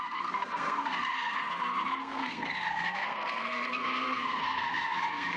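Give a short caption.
Muscle car's tyres squealing continuously as it spins donuts.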